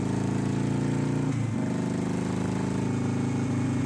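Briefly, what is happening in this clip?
Harley-Davidson V-twin motorcycle engine running under load on a chassis dyno at about 3,000 rpm, its pitch climbing slowly.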